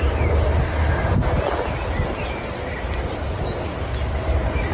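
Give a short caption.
Open-country ambience: small birds chirping now and then over a low steady rumble.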